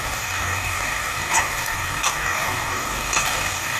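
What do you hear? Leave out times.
Chicken pieces sizzling steadily in a pan as a metal spoon stirs them.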